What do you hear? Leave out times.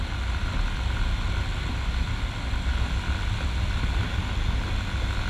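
Hozaka 150 GNX motorcycle being ridden at road speed: its engine runs steadily under a heavy, steady rush of wind noise.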